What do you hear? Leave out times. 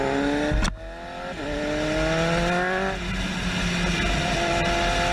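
Sport motorcycle engine accelerating hard through the gears.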